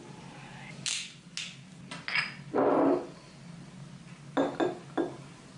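Glass bottles clinking and knocking together as they are handled: a few light clinks, a louder knock about three seconds in, then three quick ringing glass clinks near the end.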